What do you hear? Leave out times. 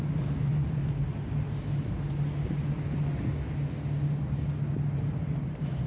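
Steady low engine hum over city street noise.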